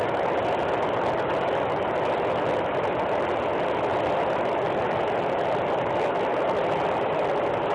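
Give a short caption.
Steady running noise inside the car of an Alstom Metropolis C751A metro train travelling through a tunnel, wheels on rail and the train's running gear as one even rumble and hiss.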